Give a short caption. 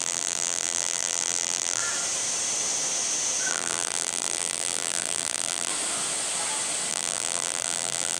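Summer cicada chorus.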